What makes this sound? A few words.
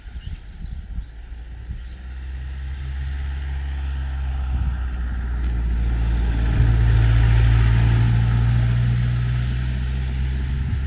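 motor vehicle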